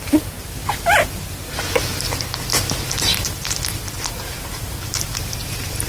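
Newborn puppies, a faint short squeak about half a second in, then many small wet clicks of suckling and mouthing at a person's fingers.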